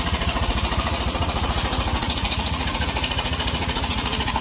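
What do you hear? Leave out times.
Honda Scoopy single-cylinder scooter engine running steadily with its CVT parts removed, giving off a rapid, even mechanical clatter. The noise is still there without the CVT, which the mechanic takes to mean the fault lies in the engine itself, at the cam chain tensioner.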